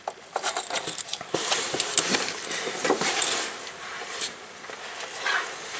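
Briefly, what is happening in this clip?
Hands handling wiring in a car's engine bay: scattered small clicks, taps and rustling.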